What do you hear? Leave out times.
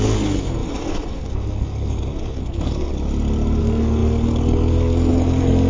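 A 125cc Hellcat Raptor (Grom-clone) pit bike engine being ridden, pulling up through the gears. The pitch climbs and drops sharply at each shift several times.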